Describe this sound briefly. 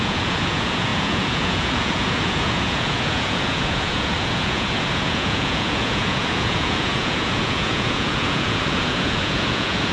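Steady, even rush of a waterfall.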